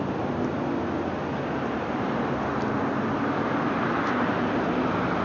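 Steady low rumble of distant engine noise, with a faint hum, swelling slightly in the second half, and a few faint, very short high ticks.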